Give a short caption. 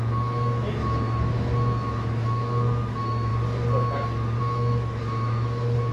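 Garbage truck's backup alarm beeping steadily in an even repeating pattern, with the truck's engine running underneath.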